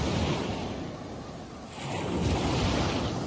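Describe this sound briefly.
Small waves breaking and washing up on a sandy beach.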